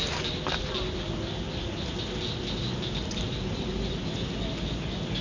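Outdoor background noise with faint, repeated high chirps from birds or insects, and a single click about half a second in.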